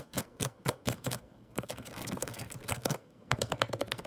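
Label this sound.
finger tapping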